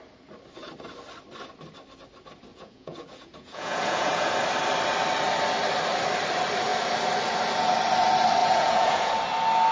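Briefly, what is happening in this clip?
Scattered light clicks and knocks as a 3D-printed cover is handled and trimmed on a granite table.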